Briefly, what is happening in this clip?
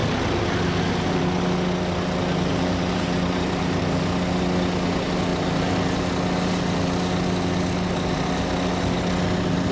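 Propeller-aircraft piston engine running steadily.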